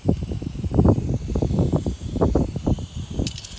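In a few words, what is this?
spray can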